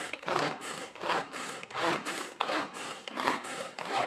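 Hand-operated kitchen food chopper worked in quick repeated strokes, its blades whirring and rattling through food about once every 0.7 seconds.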